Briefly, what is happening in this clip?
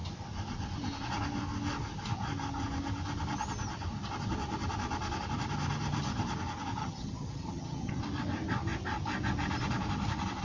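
Graphite pencil scratching on paper in quick short shading strokes, pausing briefly now and then, over a steady background hum.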